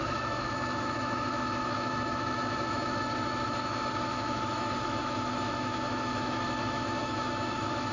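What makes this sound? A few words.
milling machine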